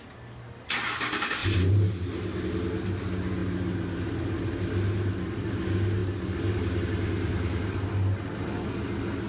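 Pickup truck engine starting about half a second in, with a short rev as it catches, then idling steadily.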